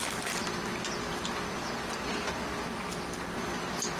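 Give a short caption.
A person eating crispy fried chicken.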